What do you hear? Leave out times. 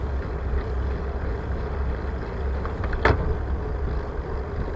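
Wind buffeting and road rumble on a bicycle-mounted camera's microphone while riding, with three sharp clicks spread through.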